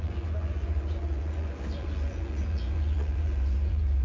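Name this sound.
rumble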